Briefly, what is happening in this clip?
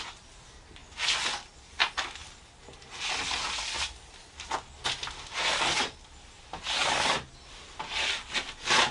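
A hand tool scraped across a surface in repeated, irregular strokes during tiling work.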